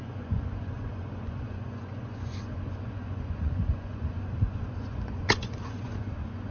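Handling noise from a DVD being unboxed: a few soft bumps and one sharp click about five and a half seconds in, over a steady low hum.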